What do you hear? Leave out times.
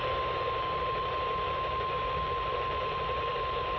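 Reecom NOAA weather radio sounding its steady single-pitch warning alarm tone (1050 Hz) over radio static hiss. The tone signals an incoming tornado warning broadcast.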